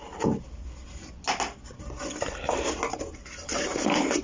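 Cardboard box flaps being pulled open by hand: scattered short scrapes and taps of cardboard, with busier rustling near the end.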